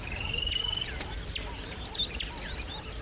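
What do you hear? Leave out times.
Wild birds calling: many quick high chirps.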